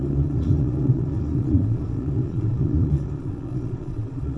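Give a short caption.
Thunder rolling.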